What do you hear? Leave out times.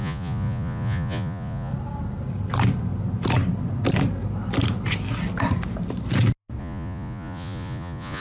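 Slime being pressed and squished by hand, giving off irregular sharp sticky pops and clicks.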